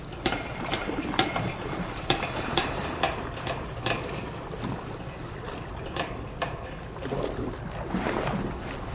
Lisbon, Portugal - Waves - World Listening Day 2015 - H2O
World Listening Day 2015 - waves splashing on water near Cais do Sodré harbour, Lisbon. Recorded in MS stereo with a Shure VP88 and a Tascam dr70-d.